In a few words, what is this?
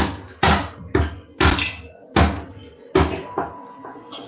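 knocking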